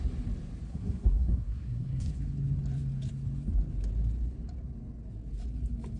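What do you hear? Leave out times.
Car driving, with a low, steady engine and road rumble heard from inside the cabin.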